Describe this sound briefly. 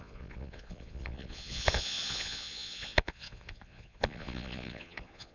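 Scuba diver breathing on a regulator underwater.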